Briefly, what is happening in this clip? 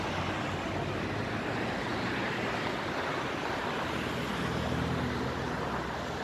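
City road traffic passing: a steady noise of cars and heavier vehicles that swells and fades as they go by.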